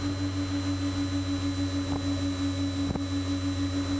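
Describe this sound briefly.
Twin electric motors and propellers of a Multiplex TwinStar RC plane droning steadily in flight, picked up by a camera on the plane with wind rush.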